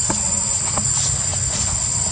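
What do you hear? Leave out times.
Insects calling in one steady, unbroken high-pitched tone, with scattered faint clicks and a low rumble underneath.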